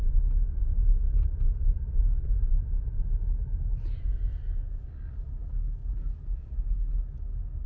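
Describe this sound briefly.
Low rumble of a car driving slowly, heard from inside the cabin: engine and tyre noise, with a few faint clicks.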